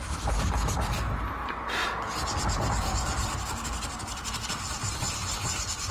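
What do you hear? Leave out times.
Quick, steady rubbing and scratching strokes as small shiny metal circuit-kit parts are scuffed with an abrasive until they lose their shine, a coating the maker guesses would keep electricity from flowing well.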